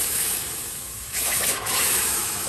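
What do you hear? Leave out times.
Hot aluminium bronze ingot quenched in a water tank while held in tongs: the water hisses and sizzles as it boils against the metal, swelling several times.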